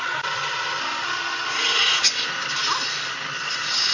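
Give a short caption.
Lathe tool cutting into spinning wood on a woodturning lathe, a rough scraping hiss as shavings fly off.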